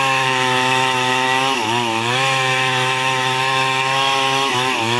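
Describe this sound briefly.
Stihl MS 382 single-cylinder two-stroke chainsaw.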